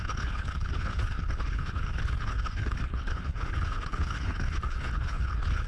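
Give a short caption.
Steady rush of wind over a camera mounted outside a 1974 Chevrolet Opala, with the car's low rumble at highway cruising speed; the sound is even throughout, with no changes in pace.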